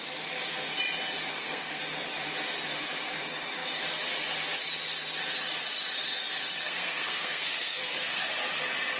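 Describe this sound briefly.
Rotating gusseting machine for plastic film running, drawing the film tube off its roll through the rollers: a steady, loud rushing hiss over a low hum.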